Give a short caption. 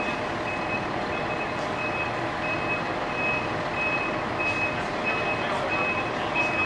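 A large emergency truck's backup alarm beeps repeatedly at a single pitch over its running engine.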